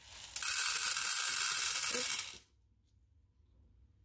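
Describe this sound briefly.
Dried popcorn kernels poured from a bowl into a hot-air popcorn maker's chamber.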